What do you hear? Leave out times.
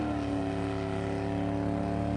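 Lifted mud-bog pickup's engine run hard at high revs, a loud steady drone, while its oversized tyres spin through a mud pit.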